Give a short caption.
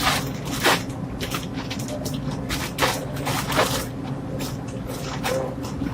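Food and containers being handled at a deli display case: short, scattered rustles and knocks.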